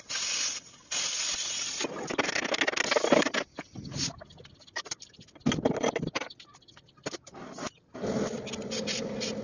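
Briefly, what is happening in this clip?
Oxy-fuel cutting torch cutting through a steel truck chassis frame rail, its gas-fed flame sounding as a rushing noise.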